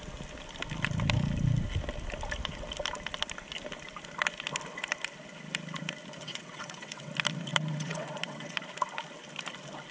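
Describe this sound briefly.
Underwater ambience over a coral reef, heard with the camera submerged: a steady crackle of small clicks.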